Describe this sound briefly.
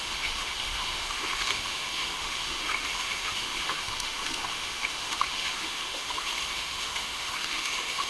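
Steady rush of a tailwater river's current, with water rippling and trickling.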